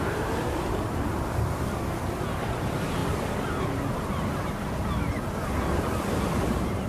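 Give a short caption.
A steady rushing noise with faint gliding tones running through it.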